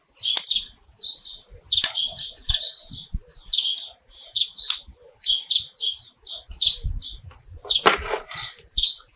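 Red pruning shears snipping bonsai tree roots, sharp clicks three times in about five seconds, then a louder clack about eight seconds in as the shears are laid down on the table. A bird chirps over and over behind it.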